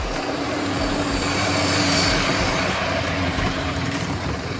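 Model passenger train running past on the layout's track: a steady motor hum with the rumble of wheels on rail, getting louder as the train passes close about two seconds in.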